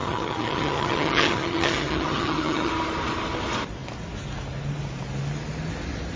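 Street traffic noise: a hissing rumble with a steady hum that changes abruptly about three and a half seconds in to a quieter, lower drone.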